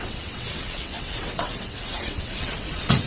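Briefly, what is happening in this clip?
Board eraser wiping marker writing off a whiteboard: faint rubbing strokes.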